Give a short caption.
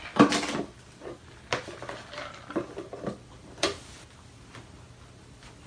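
Handling noise from a Blu-ray box set and its case.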